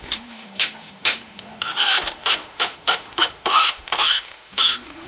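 A metal spoon stirring and scraping crumbly sausage stuffing around a stainless steel pan, in short rough strokes about two or three times a second.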